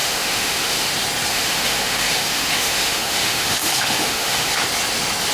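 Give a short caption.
Steady hiss of a quiet room.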